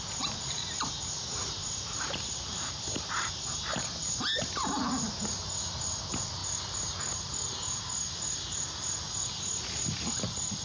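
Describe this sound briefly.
Insects chirping outdoors in a steady, evenly pulsing high trill.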